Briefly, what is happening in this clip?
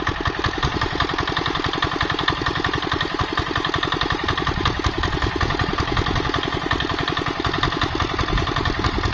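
Mini tractor engine running steadily at an even speed, loud and unchanging.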